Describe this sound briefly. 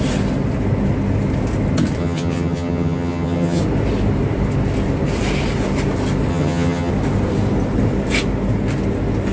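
Hino RK8 coach's diesel engine running steadily under way with road noise, with a few short knocks and rattles here and there.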